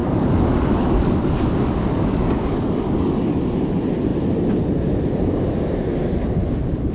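Steady wash of sea surf against a rocky shore, with wind buffeting the microphone.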